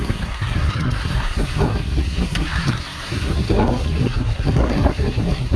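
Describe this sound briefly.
Mountain bike riding down a dry dirt trail: tyres rumbling over the dirt and the bike rattling over bumps, with wind buffeting the camera microphone.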